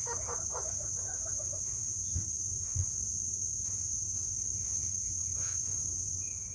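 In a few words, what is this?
insects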